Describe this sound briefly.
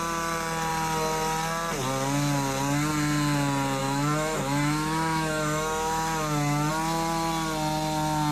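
A chainsaw running hard.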